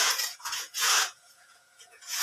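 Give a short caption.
Masonry scraping and rubbing.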